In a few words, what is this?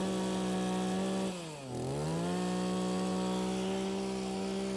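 brush cutter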